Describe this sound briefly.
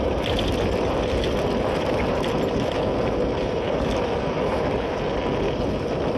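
Motorcycle riding along, its engine and road noise running steadily.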